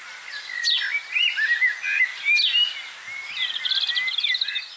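A small bird chirping and whistling: quick, sharply falling whistles every second or two among short rising and falling notes, with a fast trill about three and a half seconds in. The sound cuts off abruptly near the end.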